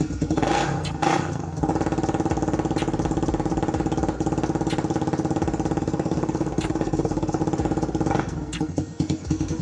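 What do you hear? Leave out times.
Small single-cylinder four-stroke motorcycle engine with an open pod air filter, idling and revved in short blips.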